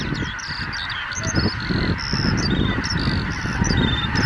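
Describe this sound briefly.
A large flock of wild geese calling, many overlapping honks merging into a continuous clamour.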